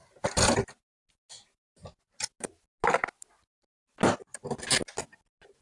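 Wires and light switches being pushed and folded into a metal 3-gang outlet box by hand: a few separate short clinks, knocks and rustles of metal and wire with pauses between them.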